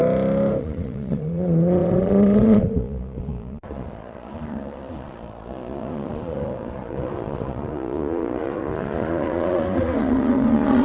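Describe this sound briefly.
BMW E92 M3 V8 accelerating hard through the gears.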